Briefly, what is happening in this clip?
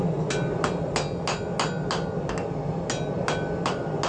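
Hand hammer striking a red-hot steel bar held in tongs on an anvil.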